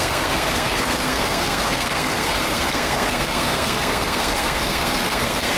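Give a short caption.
Steady rain falling on wet stone paving: a continuous even hiss with scattered drop ticks.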